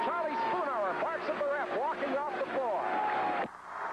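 A man's excited play-by-play basketball commentary over crowd noise, with one word drawn out long near the start. It cuts off abruptly shortly before the end.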